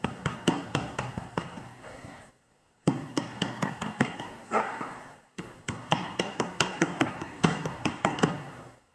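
Small metal lock parts from a disassembled pin-tumbler cylinder clicking and rattling as they are handled, in three runs of rapid clicks with brief pauses between.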